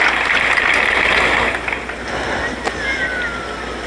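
Crowd in the stands whistling and murmuring in protest at an out call, fading after about two seconds, with one falling whistle near the end.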